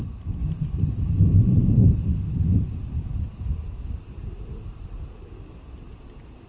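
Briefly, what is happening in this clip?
Wind buffeting the microphone in gusts.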